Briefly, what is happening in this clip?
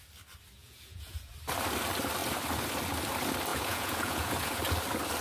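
Water gushing steadily from a hose into a large pot of water, splashing, while small red onions are rinsed by hand.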